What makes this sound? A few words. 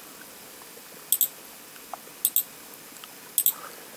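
computer mouse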